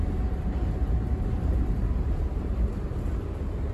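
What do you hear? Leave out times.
Tram running.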